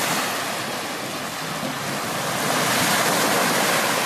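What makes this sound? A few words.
sea waves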